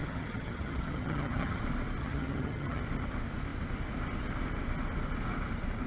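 Motorbike riding along at a steady speed: a steady rush of wind and road noise over the bike's running engine.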